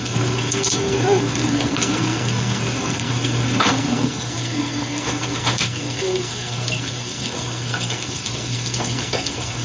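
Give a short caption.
Whole fish sizzling on a ridged grill plate, a steady hiss broken by scattered sharp pops and ticks.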